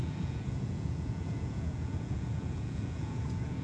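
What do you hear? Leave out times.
Steady low roar of an airliner cabin in flight on descent: engine and airflow noise heard from a window seat.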